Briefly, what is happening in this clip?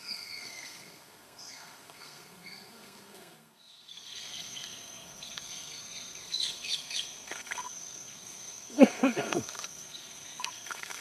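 Forest ambience: scattered bird chirps.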